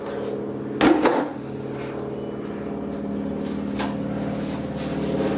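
Airplane flying over: a steady drone made of several even tones, getting slightly louder toward the end. A brief rustling knock about half a second in.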